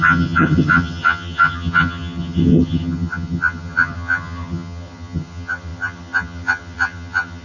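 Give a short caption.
Wild turkey yelping.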